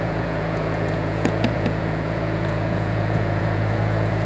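Steady low electrical hum of running workshop machinery, with a few faint light clicks of the steel bush being handled on the connecting rod about one and a half seconds in.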